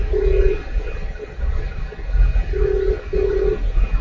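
Telephone ringback tone in the Australian double-ring pattern: two short beeps in quick succession, heard twice about three seconds apart, over a low rumble. It is the sign that the called number is ringing and has not yet been answered.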